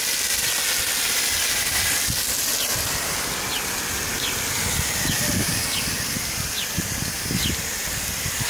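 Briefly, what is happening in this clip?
Garden-hose foam cannon (Foam Blaster 6) on its medium foam setting spraying foam onto a car body.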